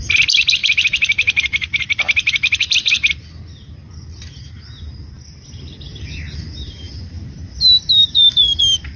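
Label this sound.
songbird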